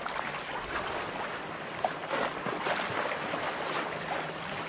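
Water splashing and lapping around a sea kayak's paddle and hull, with many small irregular splashes over a steady wash of water.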